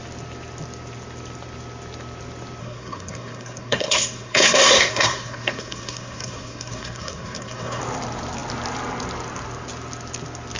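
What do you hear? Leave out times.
Wooden spoon stirring soup in a slow cooker's crock, with light scattered clicks and knocks against the pot.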